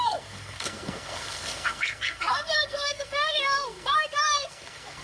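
A child gives a short high yell, then a splash as he drops off the end of a water slide into the pool about half a second in, followed by more splashing water. A child then shouts in a high, wavering voice for about two seconds.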